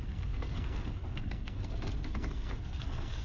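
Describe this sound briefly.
Steady wind buffeting the microphone of a camera moving along a rough dirt trail, with many small knocks and rattles from the bumpy ground.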